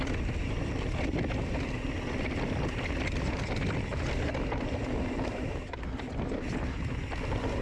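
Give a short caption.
Wind rushing over the camera microphone, mixed with the rattle and tyre noise of a Specialized Stumpjumper EVO mountain bike riding a dry dirt singletrack. It starts with scattered clicks and rattles.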